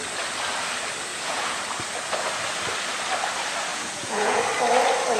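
Polar bear swimming in a zoo pool, the water splashing and sloshing steadily around it. About four seconds in, people's voices start up over the water.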